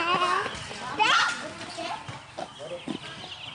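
A toddler's excited vocalising: wavering cries, then a loud, high squeal rising in pitch about a second in.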